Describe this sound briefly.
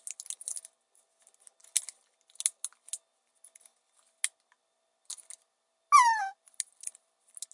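A paper circle being folded and creased over and over: scattered soft crinkles and taps of the paper.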